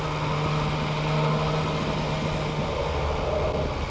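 Yamaha MT-09's three-cylinder engine running at a steady cruise, a steady hum, under a rush of wind noise.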